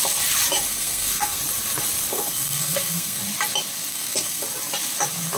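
Chopped tomatoes and onions sizzling in hot oil in a stainless steel pot, stirred with a spoon that scrapes and clicks against the pot's sides at irregular intervals over a steady hiss of frying.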